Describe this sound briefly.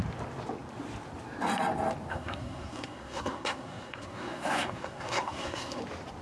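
Scattered knocks and metal clanks from a pry bar working at the seized right front brake drum of a 1967 Ford Galaxie 500; the drum stays stuck.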